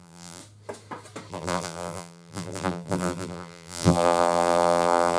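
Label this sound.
torch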